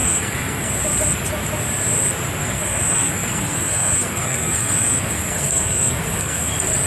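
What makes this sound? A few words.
insect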